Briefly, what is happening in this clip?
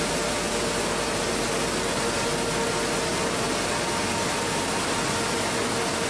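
Stone flour mill plant machinery running: a steady, even whir with a constant hum tone.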